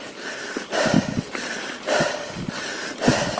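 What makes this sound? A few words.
breathing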